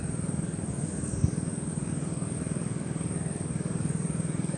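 A steady low engine drone with an even, fast pulse, and a faint thin high whine above it.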